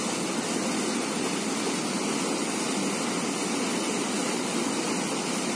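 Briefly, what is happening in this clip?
Steady rush of churning water pouring through the opened sluice gate of a river dam.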